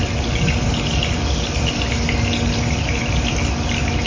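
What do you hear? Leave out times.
Shallow water of a small artificial stream trickling and dripping steadily over epoxy-coated rock.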